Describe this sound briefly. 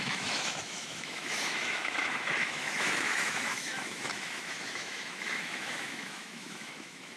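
Skis sliding and scraping over packed snow, with wind rushing over the microphone.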